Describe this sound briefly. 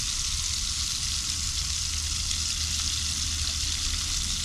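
Redfish fillet pan-frying in oil in a small skillet over a portable propane camp stove, with a steady sizzle.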